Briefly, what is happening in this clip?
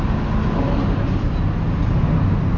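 Steady low rumble of heavy engines running, with a constant hum.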